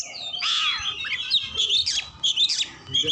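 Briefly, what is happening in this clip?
Oriental magpie-robin singing a fast, varied string of whistles, chirps and harsh notes.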